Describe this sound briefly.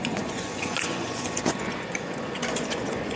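Table noise of a group eating: a low background with a few scattered clinks of dishes and glasses.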